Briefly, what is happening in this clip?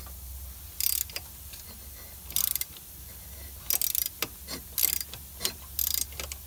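Socket ratchet clicking in irregular strokes on the power steering pump pulley nut, which won't come loose.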